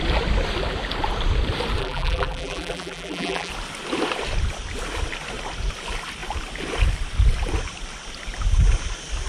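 Wind buffeting the microphone in gusts, over small waves lapping at a lakeshore.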